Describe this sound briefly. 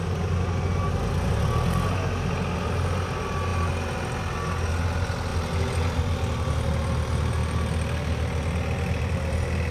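Heavy diesel engines of a Case IH sugarcane harvester and a New Holland 3630 tractor running steadily under load while harvesting cane.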